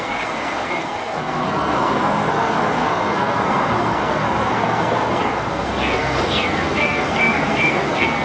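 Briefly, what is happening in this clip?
Small birds chirping in short repeated runs.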